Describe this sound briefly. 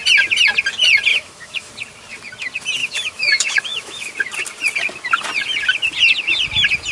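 A flock of chickens calling while foraging: many short, high-pitched calls in overlapping clusters, with brief lulls between bursts.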